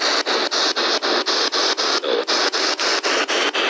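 P-SB7 spirit box sweeping through the radio band: a steady hiss of static broken by short dropouts about five times a second as it jumps from station to station.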